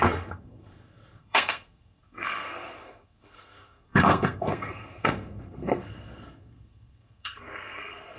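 Metal clunks and knocks of steel gears and shafts as the mainshaft and its gears are lifted out of a Holden M20 four-speed gearbox case and set down on the bench, with handling noise between them. The knocks come one at a time, the loudest about three and a half seconds in.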